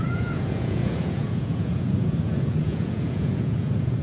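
Steady low rumble of a motor scooter riding through street traffic, with engine and wind noise on the microphone. A short high tone sounds right at the start.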